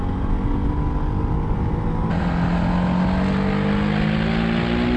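Ducati DesertX's 937 cc V-twin engine pulling along the road, its note rising steadily as the bike gathers speed, with wind and tyre noise. About halfway through the hiss grows louder, and near the end the engine note drops suddenly as it changes up a gear.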